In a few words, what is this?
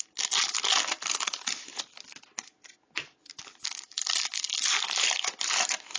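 card pack wrapper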